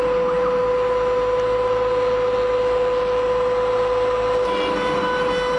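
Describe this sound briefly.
Mini CNC router's spindle whining at a steady pitch as its cutter engraves a metal plate, over a hiss of cutting.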